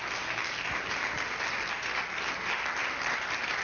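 Church congregation clapping steadily in praise: dense, even applause that holds at one level.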